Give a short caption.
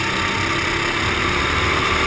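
Racing kart engines running at speed, heard from the driver's helmet, the whine rising and falling in pitch as the kart accelerates along the straights and lifts off for the corners.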